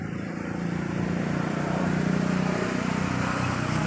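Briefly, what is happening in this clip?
A motor vehicle driving past.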